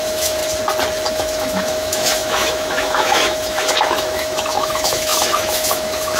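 Dogs and a cat eating dry kibble: faint, irregular crunching and clicking of the pellets, over a faint steady tone.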